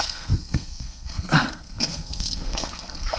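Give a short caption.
Water splashing and sloshing beside a kayak as a hooked alligator gar thrashes at the surface.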